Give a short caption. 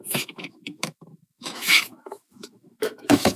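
Perforated cardboard advent-calendar doors being torn open and pried back, in several bouts of crackling tearing and scraping separated by short pauses.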